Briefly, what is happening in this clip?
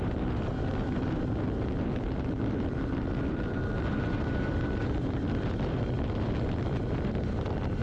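1982 Yamaha XS400 Maxim's air-cooled parallel-twin engine running hard at road speed.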